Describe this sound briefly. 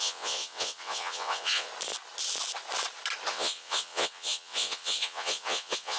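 Welding arc on a Toyota Prado's sheet-metal inner fender panel, crackling and popping irregularly in short runs with brief gaps, as the panel is tack-welded.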